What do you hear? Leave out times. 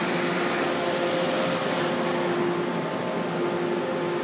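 Steady drone of aluminium extrusion line machinery: an even rushing noise with a few steady humming pitches and no sharp knocks.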